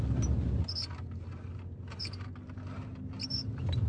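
Low road rumble inside a moving car that cuts off abruptly about a second in. After it comes quieter background with a faint hum and a few short, faint clicks.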